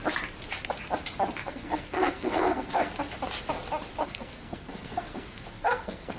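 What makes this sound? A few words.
puppy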